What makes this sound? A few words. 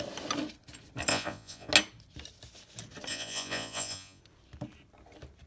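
metal parts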